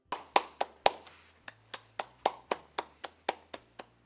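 A few people clapping: uneven separate hand claps, loudest in the first second, then softer and more spread out.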